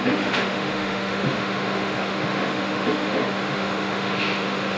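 A steady machine hum, with a few sharp knocks in the first second.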